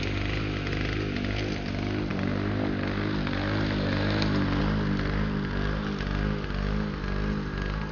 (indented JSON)
{
  "title": "cologne, oberlaender wall, friedenspark, rasen mähen",
  "date": "2008-06-20 14:22:00",
  "description": "städtische parkpflegearbeiten, vormittags\nsoundmap nrw:\nsocial ambiences/ listen to the people - in & outdoor nearfield recordings",
  "latitude": "50.92",
  "longitude": "6.97",
  "altitude": "52",
  "timezone": "Europe/Berlin"
}